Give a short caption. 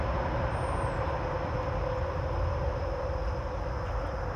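Outdoor background with a steady high insect drone and a constant hiss.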